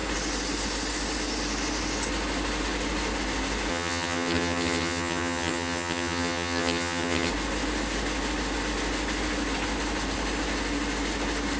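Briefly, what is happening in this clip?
Volvo EC210D crawler excavator's diesel engine running steadily with a hum.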